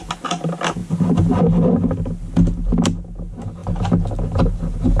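Handling noise from an aluminum power strip and its metal mounting brackets: a rapid, irregular run of clicks, taps and rattles as the brackets are worked into the ends of the aluminum channel, over a steady low hum.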